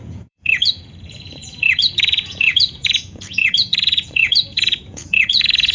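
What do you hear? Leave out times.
Female prenjak calling.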